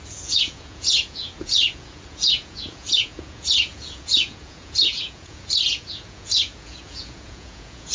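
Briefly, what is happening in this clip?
A sparrow chirping over and over.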